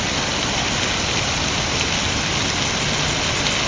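Steady outdoor hiss, with a fast high-pitched pulsing chirp, about seven pulses a second, that grows stronger in the second half.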